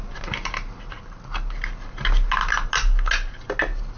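Small clicks and taps of hard plastic parts being handled as a brass wire brush is fitted into a 3D-printed holder. The taps grow denser and louder in the second half, with the sharpest click a little past three seconds.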